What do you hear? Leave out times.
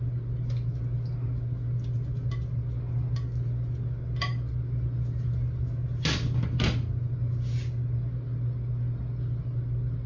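A metal fork clinking and scraping against a plate while tofu cubes are pushed off it into a skillet.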